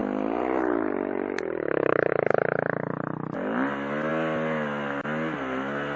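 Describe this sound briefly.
Four-stroke enduro dirt bike engine running at low revs, its pitch wavering with small throttle changes.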